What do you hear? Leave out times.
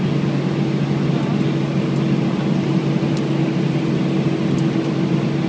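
Cabin noise of an Airbus A319-114 taxiing with its CFM56 turbofan engines at idle: a steady low hum with an even rushing noise over it, unchanging throughout.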